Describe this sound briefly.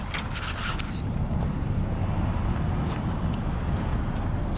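A motor vehicle running close by.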